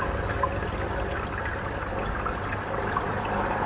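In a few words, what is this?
background noise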